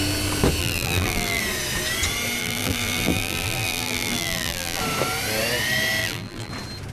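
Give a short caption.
Daiwa Tanacom 1000 electric reel motor whining as it winds a hooked tilefish up from deep water, its pitch rising and falling with the load on the line.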